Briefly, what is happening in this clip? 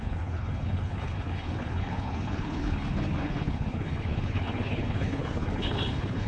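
Busy city street traffic: a steady rumble of engines, with several short horn toots and the voices of passers-by.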